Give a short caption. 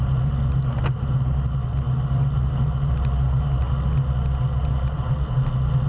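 Steady, loud wind rumble buffeting the microphone of a camera on a road bike moving at race speed in a group of cyclists.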